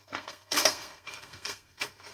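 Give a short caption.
Handling of a boxed Funko Pop vinyl figure's cardboard box and plastic packaging as the figure is taken out.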